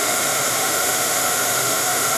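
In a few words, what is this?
heat gun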